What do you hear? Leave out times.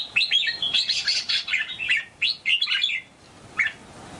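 Young red-whiskered bulbul singing short, bright, warbled phrases, repeated over and over with brief pauses between them.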